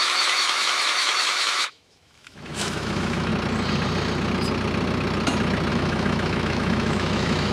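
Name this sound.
tractor engine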